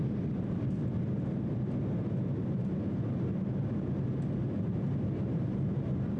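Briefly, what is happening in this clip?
Steady cabin noise inside an Embraer E170 airliner in flight: the low, even drone of its two GE CF34 turbofan engines and the rush of air along the fuselage, unchanging throughout.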